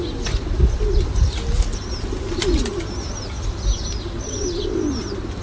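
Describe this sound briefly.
Domestic pigeons cooing over and over, with faint high chirps of small birds and scattered low thumps.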